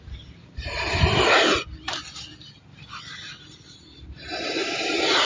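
Cobra hissing inside a mesh bag: two long breathy hisses, one about a second in and a longer one near the end, from an agitated snake that is resisting being handled.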